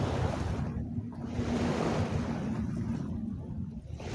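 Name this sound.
ocean waves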